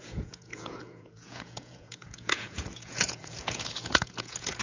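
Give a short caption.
Rustling of a fabric first-aid bag and clicking of its plastic strap buckles as one hand fumbles to clip them shut.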